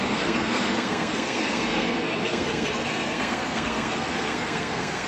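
Steady mechanical running noise of factory machinery, a continuous dense hum and rumble at an even level.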